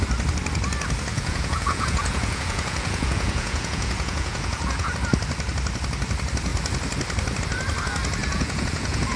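Wind buffeting the phone's microphone in a steady, crackling rumble over the wash of the sea, with a few faint distant calls.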